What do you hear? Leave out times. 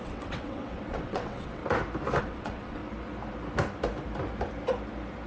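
Clear plastic steamer bowls of a Cozeemax electric food steamer knocking and clicking as they are lifted off and set back onto the base.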